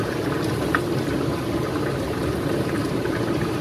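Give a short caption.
Pot of fish broth with yellow spice paste boiling on the stove: a steady bubbling with a few small pops.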